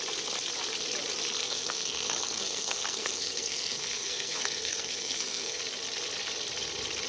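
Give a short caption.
Whole fish frying in hot oil in a metal wok: a steady sizzle, with light clicks and scrapes of a metal spatula against the pan as the fish are moved.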